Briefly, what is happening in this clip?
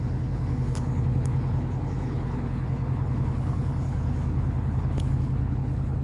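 Canal boat's inboard engine running steadily under way, a constant low hum.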